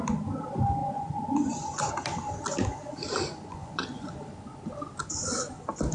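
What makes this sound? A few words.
clicking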